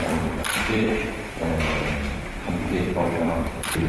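A narrator speaking steadily, with two brief sharp hissing strokes, one a little under a second in and one near the end.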